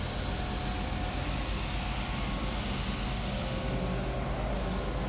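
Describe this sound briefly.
Street sweeper working close by, its gutter brush spinning on the pavement: a loud, steady, noisy din with several steady whining tones over it.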